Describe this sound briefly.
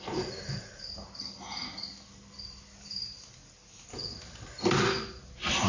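Crickets chirping.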